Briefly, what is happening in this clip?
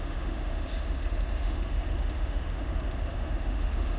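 Approaching diesel freight locomotives, a steady low rumble of their engines.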